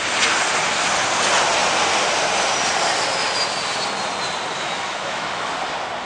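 Boeing 737-800 jet engines, loud as the airliner touches down and rolls out along the runway. A high fan whine falls in pitch in the middle, and the noise slowly fades toward the end.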